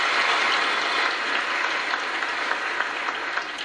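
Large congregation applauding, loudest just after the start and easing slightly toward the end.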